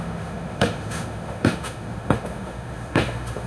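Basketball being dribbled on a concrete slab: four bounces roughly three-quarters of a second apart.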